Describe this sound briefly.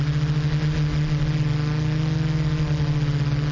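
An engine running steadily at low speed.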